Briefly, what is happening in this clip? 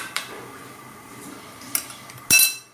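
Metal spoon clinking against the side of a bowl while stirring tomato paste into a little water: quick runs of light taps.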